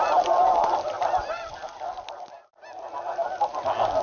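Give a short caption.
A large flock of snow geese calling, a dense chorus of many overlapping honks.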